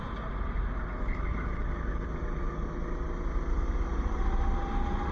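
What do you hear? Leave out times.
Racing kart engine heard from onboard under racing load. Its revs climb along the straights and drop into the corners.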